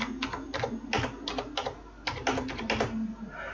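Computer keyboard keys being typed in a quick, uneven run of about a dozen keystrokes, entering a date into a form field, with a short pause about two seconds in.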